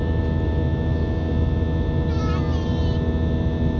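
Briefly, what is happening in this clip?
Steady drone of an Airbus A320's jet engines and rushing air heard inside the passenger cabin.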